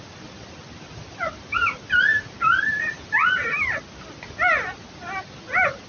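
Two-day-old Border Collie puppies squealing: a string of short, high, rising-and-falling squeaks and whines, starting about a second in.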